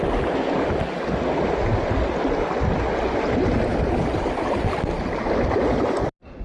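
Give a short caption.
Shallow creek water running and babbling over rocks, a steady rush of noise.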